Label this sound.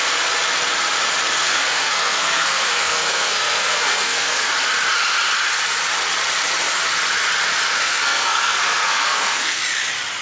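reciprocating saw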